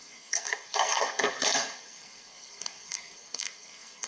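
Clicks and clattering of hard plastic and metal washing-machine parts being handled and snapped into place as the wash/spin shift arm is fitted to the mechanism base. A quick run of rattling clicks comes about half a second to two seconds in, loudest near its end, followed by a few light single clicks.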